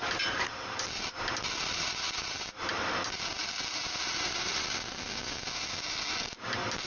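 MIG welding arc crackling and sizzling as a bead is run, welding a steel end-cap plate into the end of a square steel tube. The arc stops and restarts briefly a few times.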